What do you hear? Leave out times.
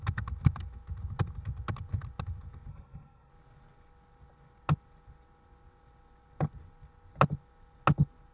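Computer keyboard typing.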